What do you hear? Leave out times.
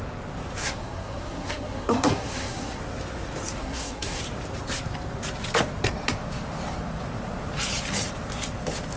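Knocks and clatter of kitchen handling over a steady background noise.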